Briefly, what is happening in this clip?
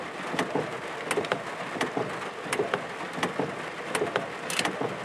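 Thunderstorm rain falling steadily, with a dense run of sharp, irregular taps from drops striking a nearby surface; no thunder is heard.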